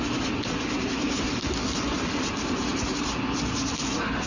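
Fine-tooth comb scratching through thick hair against a flaky, dandruff-covered scalp: a faint, steady scratching with a couple of small ticks.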